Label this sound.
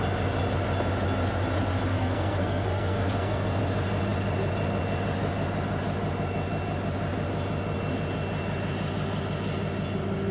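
diesel locomotive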